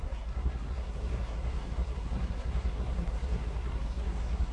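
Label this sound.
truck engine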